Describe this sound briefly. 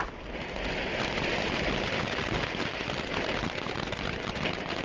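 WECO chrysanthemum ground fountain.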